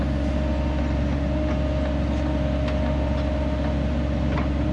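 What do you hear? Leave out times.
Excavator's diesel engine running steadily, with a constant hum. A few faint clicks and scrapes come from the bucket as it is drawn across the dirt to grade the pit floor.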